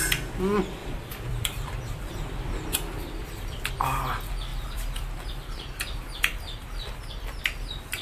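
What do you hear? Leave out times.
Close-up chewing and mouth clicks of a person eating a pomelo and fresh shrimp salad. Chickens cluck and small birds chirp faintly in the background.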